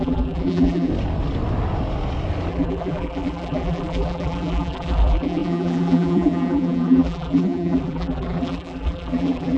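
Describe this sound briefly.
Beta enduro motorcycle's engine being ridden hard off-road, its note rising and falling over and over as the throttle is opened and closed.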